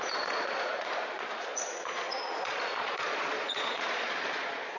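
Basketball game play: the ball bouncing repeatedly and irregularly on the court, with short high sneaker squeaks between the bounces.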